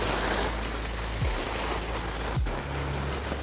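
Steady hiss of skis sliding and carving on packed snow, with a brief break about two and a half seconds in.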